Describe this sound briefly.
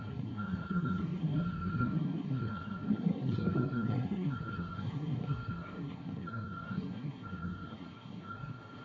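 A vehicle's backup alarm beeping steadily over a heavy machinery engine rumble.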